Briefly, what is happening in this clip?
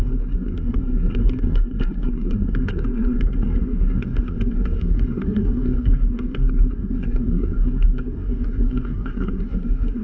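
Motor scooter running steadily while riding along a street, with a continuous low rumble and scattered light rattles.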